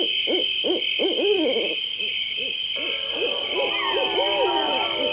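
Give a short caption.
Owl hooting in two quick series of repeated calls, over a steady high-pitched drone.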